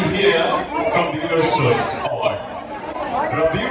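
A man talking into a handheld microphone over a hall's loudspeakers, with audience chatter around him.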